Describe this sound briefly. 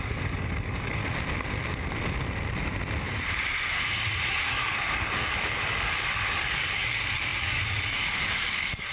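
Freefall wind rushing over a skydiver's helmet camera microphone.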